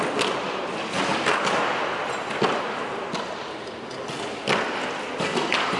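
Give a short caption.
Recurve bows being shot along a shooting line: irregular sharp snaps of bowstrings and thuds of arrows striking target bosses, a dozen or more, some close together, over a steady background din.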